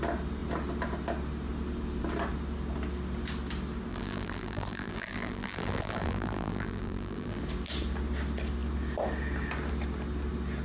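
Malshi dog rubbing and rolling on a towel after its bath and scampering on a hardwood floor: the towel rustles and its claws click and scrabble on the wood, with a few sharper clicks in the second half over a low steady hum.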